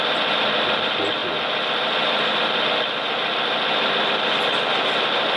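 Radio-controlled model construction machines running: a steady, even mechanical engine-like drone with a faint rattle.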